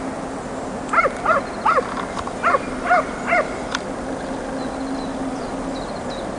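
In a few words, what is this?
dog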